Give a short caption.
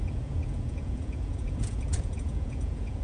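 Car driving noise: a steady low rumble of engine and tyres that dies down as the car slows to a stop at a traffic light.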